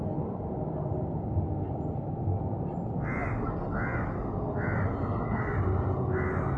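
A crow cawing five times in an even series, about one call every three-quarters of a second, starting about two and a half seconds in, over a steady low outdoor hum.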